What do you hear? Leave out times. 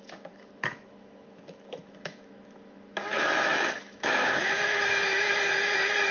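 A few clinks and knocks as ice cubes drop into a plastic blender jar.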